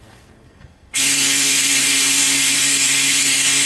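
Compressed air hissing through a small 3D-printed turbo, its turbine running at a steady speed with a steady hum under the hiss. It starts abruptly about a second in.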